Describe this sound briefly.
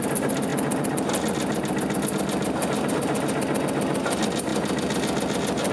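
Amada EMZ 3610NT CNC turret punch press, with its AC servo direct-drive ram, punching sheet metal in a rapid, even train of strikes.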